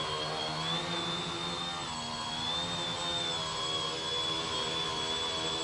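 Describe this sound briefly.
HobbyKing X900 tricopter in flight: its three electric motors and propellers whine steadily. The sound is a high tone over a stack of lower ones, and the whole stack dips and recovers in pitch several times as the motor speed changes.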